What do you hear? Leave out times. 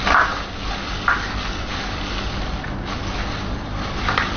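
A gloved hand squeezing and stirring wet ground fish paste in a stainless steel bowl, giving an irregular squelching and scraping, with a few light clicks against the bowl.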